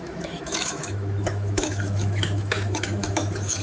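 A spoon scraping and clinking against a stainless steel saucepan as a coarse green pea mixture is stirred. A low steady hum comes in about a second in.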